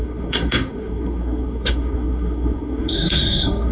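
1988 Casablanca Spirit of Saturn ceiling fan running with a steady low hum. Sharp switch clicks sound as its light kit is turned on and off: two close together about half a second in, one just before two seconds, and one a little after three seconds. The last click comes with a brief high-pitched beep.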